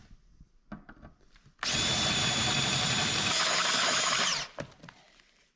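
Cordless drill boring out a hole in a steel seat frame, running steadily with a high whine for about three seconds from about two seconds in, then stopping abruptly. Light knocks of handling before and after.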